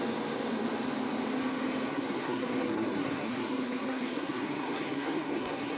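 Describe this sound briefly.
Ninja dual-basket air fryer's fan running in its cool-down cycle: a steady whir with a low hum. A few faint clicks come from the tin gripper and cake tin.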